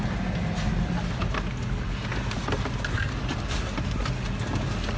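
Vehicle engine idling, heard from inside the cabin as a steady low rumble, with scattered light clicks and taps.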